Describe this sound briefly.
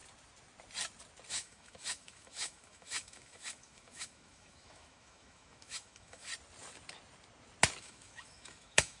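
Machete chopping and splitting bamboo.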